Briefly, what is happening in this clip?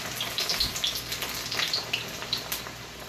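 Flour-battered cabbage pastries deep-frying in hot oil in a wok, a steady sizzle full of crackles.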